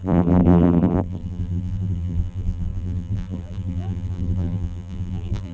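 Wind buffeting an outdoor camera microphone: a loud gust early on, then a steady lower rumble.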